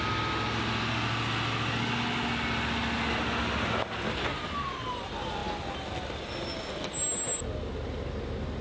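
Ford Super Duty pickup's Power Stroke diesel engine running under load as it pulls a trailer, with a steady engine note and a falling whine near the middle.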